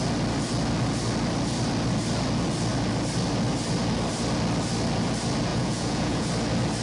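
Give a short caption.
Burmeister & Wain DM884WS-150 eight-cylinder two-stroke marine diesel engine running slowly, a steady heavy rumble with an even, rhythmic beat of strokes.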